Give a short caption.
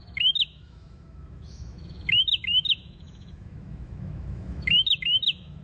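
A caged prenjak calling loudly and steadily.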